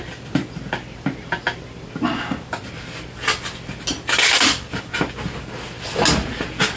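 Screwdriver prying at the end of a wooden packing box: scattered light clicks and scrapes of metal on wood, then a louder scraping creak of the wood about four and a half seconds in and a shorter one near six seconds.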